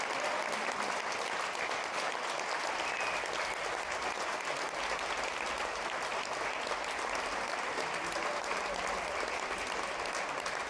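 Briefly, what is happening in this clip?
Sustained applause from the audience and the dancers, a dense, steady patter of many hands clapping.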